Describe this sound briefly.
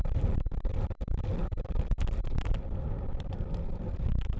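Loud wind rumble on a bicycle camera's microphone while riding fast alongside car traffic, with road noise mixed in.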